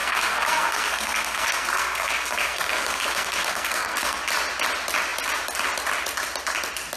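Audience applauding, many hands clapping densely, fading away near the end.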